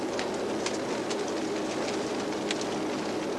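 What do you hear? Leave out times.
Steady engine and road hum of a moving vehicle, with a few faint scattered clicks.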